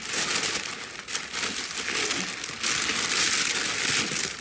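Tissue wrapping paper rustling and crinkling as hands pull it out of a gift box. It grows louder about three seconds in.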